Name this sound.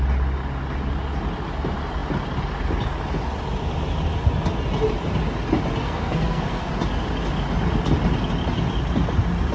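diesel train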